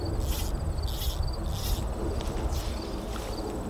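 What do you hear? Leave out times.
Insects in the pond-side weeds.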